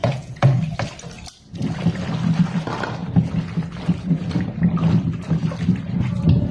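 Tap water running into a plastic basin while hands rub and rinse peeled taro in the water, with a few light knocks in the first second.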